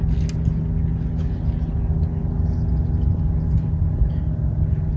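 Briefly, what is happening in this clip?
An engine or motor running steadily at an unchanging pitch, with low wind rumble on the microphone.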